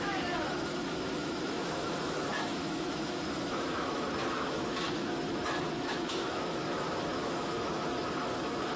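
Commercial gas wok burner running loudly and steadily under the wok, with several sharp clinks of a metal ladle striking the wok as the food is stirred.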